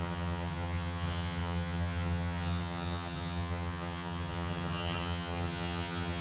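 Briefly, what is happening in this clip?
Steady low rumble of background noise, even throughout, with no distinct sound from the batter being spread on the griddle.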